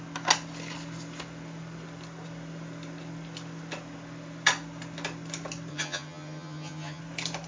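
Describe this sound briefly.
Scattered sharp clicks and taps of plastic Distress Ink pad cases being handled, their lids snapped open and shut and the pads set down on a cutting mat.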